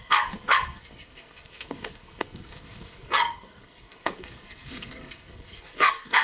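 Pumi puppies barking in short, high yips: three quick ones at the start, a single one midway, and two more near the end.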